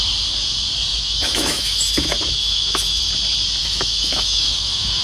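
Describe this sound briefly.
Steady high-pitched insect chorus.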